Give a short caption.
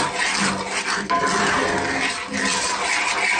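Wooden spoon stirring and scraping butter and brown sugar around a cast iron skillet, in quick repeated strokes.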